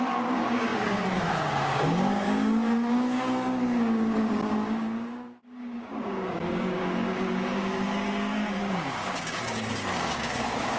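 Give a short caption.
Rally car engines running at full throttle, the pitch climbing and dropping with each gear change.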